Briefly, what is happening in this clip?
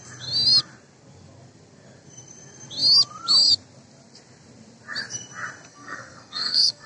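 Racing pigeon squabs peeping.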